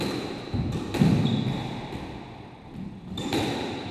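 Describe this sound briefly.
Squash rally: the ball cracking off rackets and the court walls in quick succession, with an echo after each hit, and rubber-soled shoes squeaking on the wooden court floor between shots.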